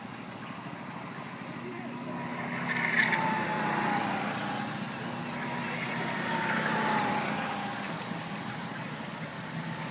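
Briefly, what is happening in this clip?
Go-kart engines buzzing as karts lap the track, the sound swelling and fading as each pass goes by and the pitch rising and falling with the throttle.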